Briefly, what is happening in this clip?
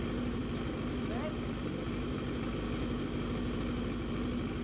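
Freshly swapped turbocharged Honda four-cylinder engine starting right up and idling steadily.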